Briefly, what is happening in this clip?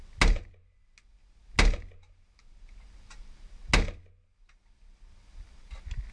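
Semi-automatic carbine fired in single, deliberate shots in an indoor range.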